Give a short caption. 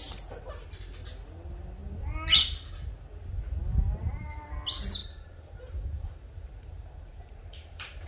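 A small animal crying in a series of high-pitched squeals and mewing calls, some gliding up and down in pitch.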